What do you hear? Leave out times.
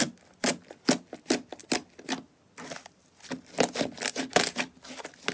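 Slime kneaded, squeezed and stretched by hand, giving dense crackling clicks and pops as trapped air pockets burst.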